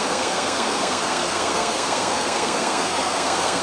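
Rain falling steadily, a loud, even hiss with no breaks.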